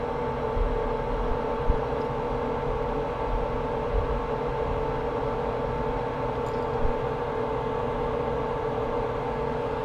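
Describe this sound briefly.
Steady electric fan hum carrying two steady tones, with a few soft knocks and taps here and there.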